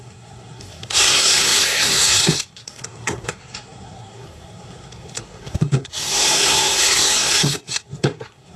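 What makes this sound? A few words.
cordless drill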